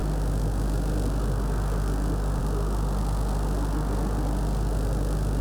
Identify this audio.
Sound effects > Other mechanisms, engines, machines
Powerline Humming Loop
A loop I made from recording a humming, sizzeling Powerline. Recorded with my Tascam DR40X. Edited with heavy compression and some EQing. In the Background are noises from vehicles and some flying airplanes.